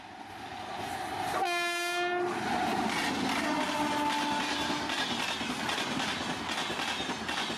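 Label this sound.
train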